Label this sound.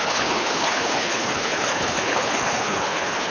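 ocean waves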